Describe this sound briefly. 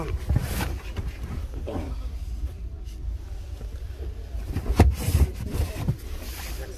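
Wind rumbling on the microphone, with snatches of voices nearby.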